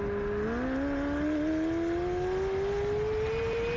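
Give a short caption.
McLaren 720S twin-turbo V8 exhaust, holding a steady note.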